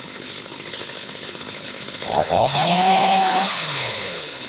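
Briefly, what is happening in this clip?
Stihl MS 250 two-stroke petrol chainsaw revving up and down in repeated bursts as it is swung through brush and undergrowth.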